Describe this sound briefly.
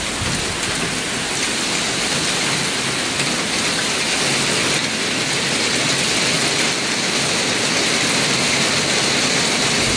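Heavy thunderstorm downpour: a loud, steady rush of rain, with low rumbling swells now and then.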